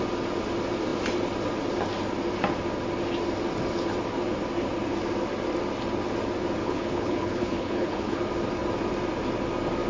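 Seafood, onion and carrot frying in oil in a pan, a steady sizzle with a constant hum under it, while a plastic spatula stirs them with a few light clicks against the pan.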